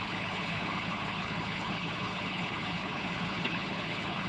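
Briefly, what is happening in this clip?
A JCB 3DX backhoe loader's diesel engine running steadily as the backhoe arm digs.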